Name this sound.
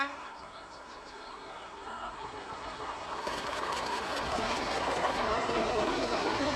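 train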